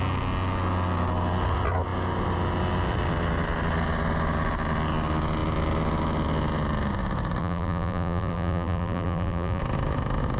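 Paramotor engine and propeller running steadily at cruise power in flight, heard close up from the passenger seat. The engine note changes slightly about seven seconds in.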